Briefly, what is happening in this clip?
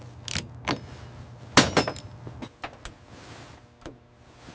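Workshop tool and handling noise: a run of sharp metallic clinks, taps and knocks from wrenches on metal fittings.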